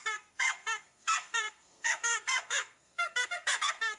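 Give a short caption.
Sophie la Girafe, a natural-rubber giraffe teething toy, squeaking over and over as it is squeezed, in quick runs of short squeaks broken by brief pauses.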